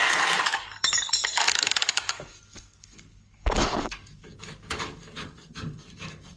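A cordless power tool running with a copper pipe reducer fitted on its nose, cutting off about half a second in. A quick rattle of light metallic clinks follows, then a single knock about three and a half seconds in, and then quiet handling rustles.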